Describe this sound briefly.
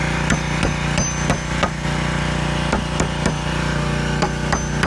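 Claw hammer striking nails into a wooden fence board with sharp metal-on-metal blows.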